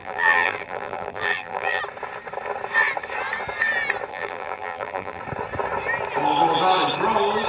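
Shouting voices at a youth football game: short separate shouted calls, like a quarterback's snap count and players' calls, then, from about six seconds in, several voices yelling together as the play unfolds.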